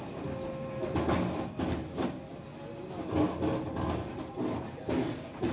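JCB backhoe loader's diesel engine running steadily while its backhoe arm breaks down a brick wall, with about seven irregular knocks and crashes of brick and masonry being struck and falling.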